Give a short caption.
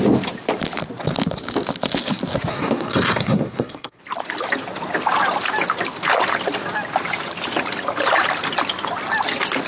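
Repeated knocks and bumps of a canoe and its gear being handled on the water.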